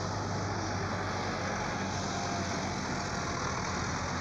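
Diesel engines of farm tractors driving past one after another in a line, a steady low engine drone.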